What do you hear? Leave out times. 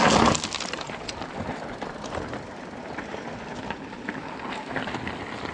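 Rushing and crackling noise of a mountain bike being ridden on a rough dirt trail, with scattered clicks and rattles.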